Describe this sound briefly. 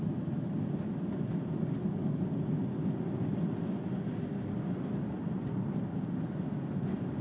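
Steady engine and tyre rumble inside the cabin of a moving VW T5 Transporter van.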